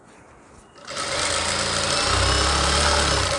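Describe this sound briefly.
JACK industrial sewing machine stitching through gown fabric.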